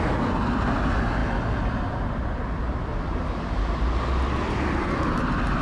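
Motor vehicle engine running with a steady low hum, and road noise that swells about half a second in and again near the end, as of traffic passing.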